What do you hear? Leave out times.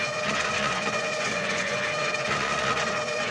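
A steady machine whine over a noisy rush, holding one pitch without a break.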